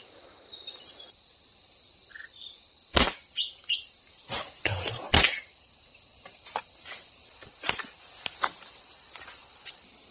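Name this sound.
insects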